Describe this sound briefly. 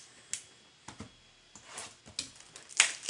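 Clear plastic shrink wrap crinkling and tearing as it is pulled off a trading card box by hand, in a long run of irregular sharp crackles and short rips.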